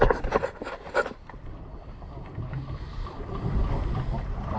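Wind buffeting the microphone and water sloshing around a boat's hull make a steady low rumble. A quick run of sharp clicks and knocks comes in the first second or so.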